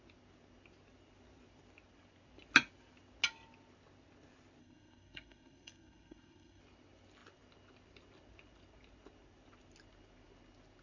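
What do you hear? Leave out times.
Someone eating fried turkey with a fork: quiet chewing, broken by sharp clicks of the fork on the plate.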